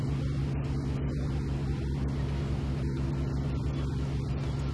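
An engine running steadily with a low, even drone and a fine throb.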